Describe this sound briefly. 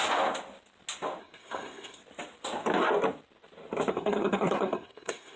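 Hand tools working a bolt on the front of a Dodge 318/360 V8: a ratchet wrench clicking and metal clinking in short bursts.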